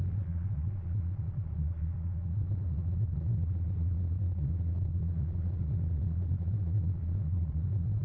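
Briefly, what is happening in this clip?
Steady low rumble of a fishing boat's engine running as the boat passes close offshore, holding an even level throughout.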